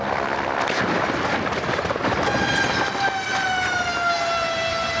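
Helicopter crashing: a loud rushing din broken by several sharp clattering impacts. About two and a half seconds in, a steady high-pitched tone sets in, slides down a little and then holds.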